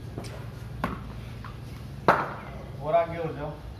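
Four sharp knocks, the loudest a little over two seconds in, followed by a man speaking briefly.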